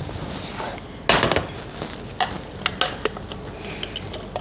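Mixer-grinder jar knocked and tapped against a glass mixing bowl as coarsely ground corn is emptied into it: one loud knock a little over a second in, then a few lighter taps.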